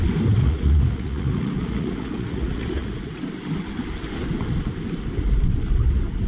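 Wind buffeting the microphone in uneven gusts, a low rumble, over the wash of small sea waves against shore rocks.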